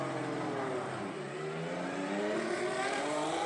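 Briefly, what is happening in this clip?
Sauber Formula One car's turbocharged V6 engine running in the pit lane. Its note holds, sags.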